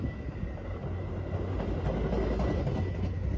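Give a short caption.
Metra bilevel commuter train rolling past and slowing, its wheels clicking over rail joints with a thin, steady squeal of wheels or brakes.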